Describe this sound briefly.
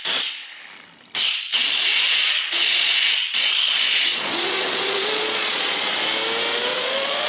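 Compressed-air blow gun hissing into the blades of a 3D-printed turbine wheel.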